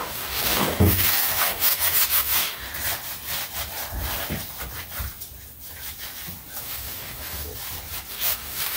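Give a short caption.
Hands rubbing shampoo into a wet Yorkshire Terrier/Pomeranian cross's coat.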